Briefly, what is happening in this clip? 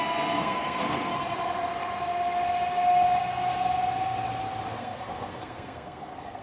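Chikuho Electric Railway 2000-series car 2003 running away along curved track. A whine of several steady high tones sits over the rumble of the wheels on the rails.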